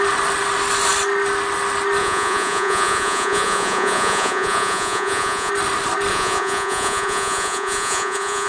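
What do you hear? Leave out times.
BURT wood lathe running with a steady motor hum while a hand-held gouge cuts a spinning wooden bowl blank: a continuous rough scraping and hiss of shavings peeling off, with rapid ticks throughout.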